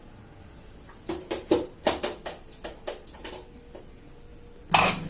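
Handling noise: a run of light clicks and knocks, then a single cough about four and a half seconds in.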